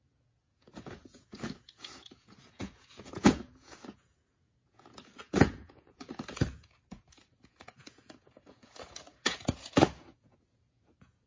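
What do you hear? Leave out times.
Hands handling a plastic VHS clamshell case and taking the cassette out of it: irregular rustling and scraping broken by several sharp plastic clicks and snaps.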